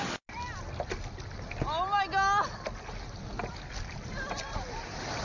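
Surf rushing and wind buffeting the microphone, with a person's high, drawn-out yell about one and a half seconds in. The rush of water and wind grows louder toward the end.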